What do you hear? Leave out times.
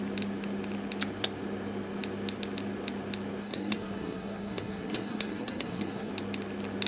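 Budgerigar grinding its beak: runs of small, dry, irregular clicks coming in short bouts, the sound of a relaxed, drowsy budgie, over a low steady hum.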